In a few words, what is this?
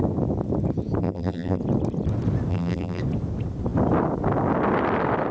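wind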